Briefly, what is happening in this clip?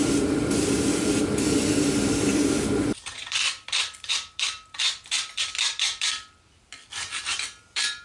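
Power-tool wire wheel spinning against a steel steering spindle: a steady whir with scratching as it scrubs off rust and grime.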